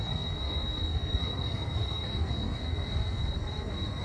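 Steam locomotive C57 1 standing under steam, with a steady high-pitched whine and a low, uneven rumble underneath.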